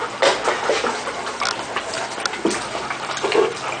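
Bullmastiff puppies lapping water from a bowl: an irregular run of small wet clicks and splashes, with one sharp knock about half a second in.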